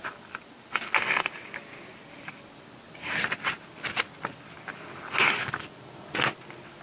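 Pages of a glossy paper booklet being turned by hand: several brief rustles and flaps of paper, with one sharp snap of a page near the end.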